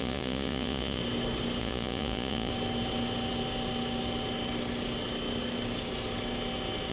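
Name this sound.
hum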